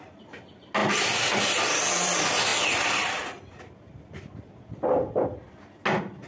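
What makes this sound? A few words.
electric planer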